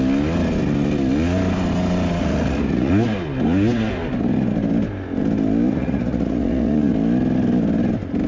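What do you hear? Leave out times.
Enduro dirt bike engine revving up and down over and over as the rider works the throttle.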